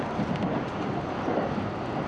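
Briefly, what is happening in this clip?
Cabin running noise of a 373-series electric express train at speed: a steady rumble of wheels on rail, heard from inside the car.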